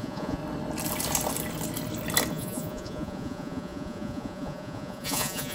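A glass of water poured into a pot of red lentil soup, the water splashing into the soup near the end.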